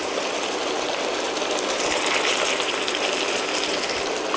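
Tomato, onion and white-wine sofrito sizzling steadily in a frying pan on the hob.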